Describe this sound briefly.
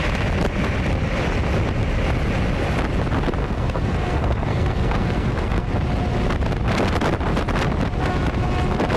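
Loud wind rush and running noise of an Indian Railways passenger train at speed, heard at an open door or window.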